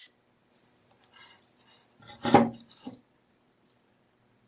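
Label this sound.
drill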